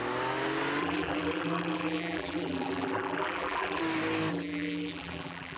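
Car engine accelerating hard through the gears, the pitch rising, dropping once about two and a half seconds in at a gear change, then rising again as the car passes and fades away. Tyres hiss on the wet road.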